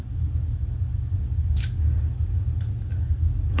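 A few faint clicks of a removed brass T&P relief valve being handled and turned over in the fingers, over a low steady rumble.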